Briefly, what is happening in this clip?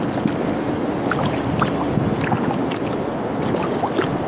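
Kayak paddling: small irregular splashes and drips of water from the paddle blades, with light lapping of water against the hull.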